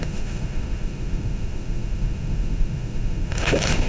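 Cross-stitch pattern sheets in plastic sleeves being handled and shuffled, faint rustling over a low room hum, with a short sharp crinkle near the end.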